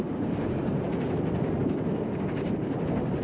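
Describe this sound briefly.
Steam-hauled special train running at speed, heard from on board close to the locomotive: a steady rumble and rush of wheels on rails with the engine working.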